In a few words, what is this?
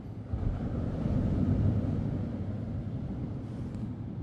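ocean waves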